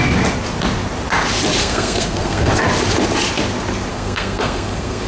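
A stiff brown paper package being handled and turned over in the hands, giving a scatter of short, sharp crackles and clicks, loudest about a second in.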